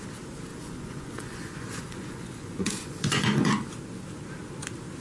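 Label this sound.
handling noise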